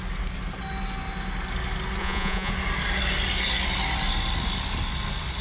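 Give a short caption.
Inside a car's cabin, a steady low rumble of the engine and tyres as the SUV drives slowly over a rough, potholed dirt lot.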